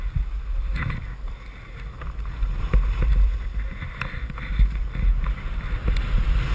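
Skis sliding and scraping over packed, chopped-up snow during a downhill run, with wind buffeting the camera microphone as a steady low rumble.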